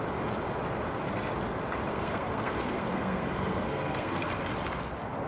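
Steady outdoor background rumble with no clear single source, with a few faint clicks and a brief faint hum about three seconds in.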